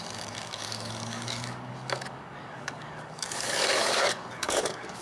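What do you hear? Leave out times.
A razor blade knife slicing and scraping along the edge of iron-on birch edge banding, trimming off the overhang from a wooden cabinet door.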